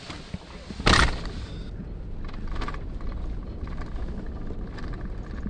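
A pickup truck's door slams shut about half a second in. The truck's engine then runs steadily with a low rumble heard from inside the cab.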